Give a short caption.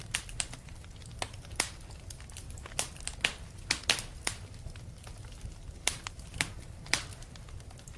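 Wood fire crackling in a fireplace.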